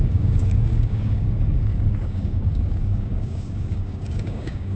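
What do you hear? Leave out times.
Steady low rumble of engine and tyre noise heard inside the cab of a 2024 GMC Duramax diesel pickup cruising on a wet road, with scattered faint ticks and clicks over it.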